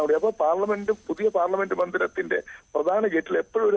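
A man speaking continuously over a telephone line, his voice thin and cut off at the top.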